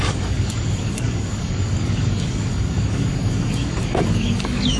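A single sharp thud about four seconds in, as the body drops onto a rubberised running track at the end of a kick, over a steady low outdoor rumble. A faint bird chirp follows near the end.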